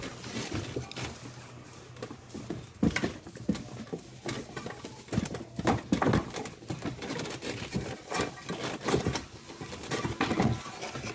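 Hands working the metal shaft coupling off a washing machine's spin-dryer motor: irregular clicks, knocks and rattles of metal parts, over a low steady hum.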